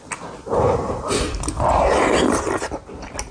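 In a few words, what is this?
chewing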